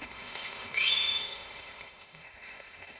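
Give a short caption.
Food sizzling over charcoal on a small grill.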